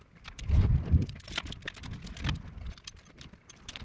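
Quick, irregular metallic clicks and clinks of hand tools and valve-train parts as rocker arms and pushrods are fitted and adjusted on an Ecotec V6's cylinder heads, sped up by a time-lapse, with a few dull knocks about a second in.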